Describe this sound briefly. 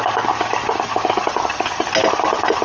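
Hookah water bubbling in rapid small gurgling pops as smoke is drawn through the base, in two draws.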